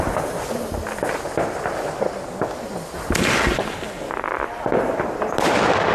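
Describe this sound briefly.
A 30 mm single-shot firework mortar tube (Bombenrohr, 16 g net explosive) being fired.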